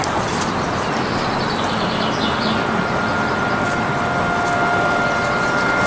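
Steady outdoor ambience, an even soft hiss, with a few long held tones fading in about halfway through.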